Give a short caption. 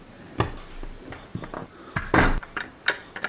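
LEGO pieces being handled with metal tweezers and pressed together on a tabletop: irregular sharp plastic clicks, taps and knocks, some in quick clusters.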